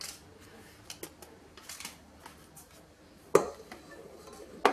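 Kitchen bowls and utensils being handled on a counter: scattered light clicks and rustles, then two sharp knocks, one about three and a half seconds in and one near the end.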